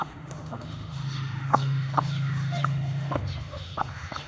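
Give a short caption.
Aseel chickens clucking softly while feeding, with many sharp little taps of beaks pecking grain.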